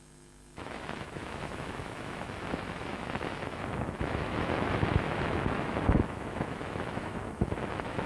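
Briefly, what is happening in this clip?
Analogue videotape noise: a faint electrical hum.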